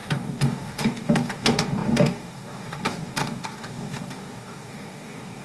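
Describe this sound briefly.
Cat clawing at a sisal-rope scratching post.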